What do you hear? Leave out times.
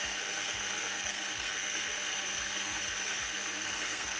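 Metal lathe running in reverse while an insert tool turns a 90-degree point on a 1045 steel pin: a steady high whine over a fast, uneven low ticking.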